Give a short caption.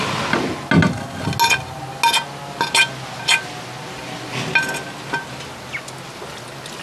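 A metal spoon scraping ground fig-and-almond paste off a ceramic plate into a glass bowl.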